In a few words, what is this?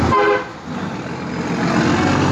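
truck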